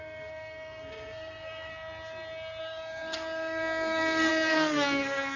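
Electric RC model airplane's brushless motor and propeller whining at a steady high pitch in flight. It grows louder as the plane passes low, then drops in pitch about four and a half seconds in as it goes by.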